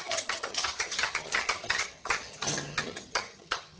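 A small crowd clapping in scattered, uneven claps, with a low thud a little under three seconds in.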